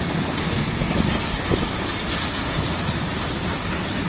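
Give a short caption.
Passenger coaches of a departing steam train rolling past with a clickety-clack of wheels over rail joints.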